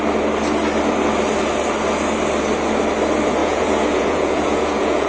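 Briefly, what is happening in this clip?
WAP-7 electric locomotive running with a steady hum and rush that slowly grows a little louder.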